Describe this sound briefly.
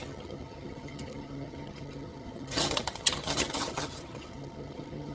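Plastic shredded-cheese bag crinkling and light handling clicks as shredded cheese is sprinkled into hard taco shells.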